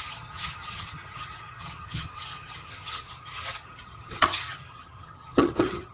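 Short rubbing and scraping strokes on a tractor tyre and its steel rim as the bead is lubricated, with a few sharper knocks a little past halfway.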